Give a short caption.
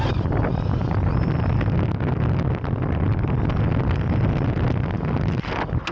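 Wind rumbling on the microphone over a Losi F100 electric RC drag truck driving.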